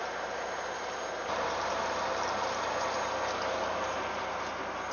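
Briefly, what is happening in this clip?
Steady running hum of a fishing boat's engine.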